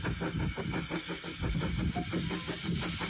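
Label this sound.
steam locomotive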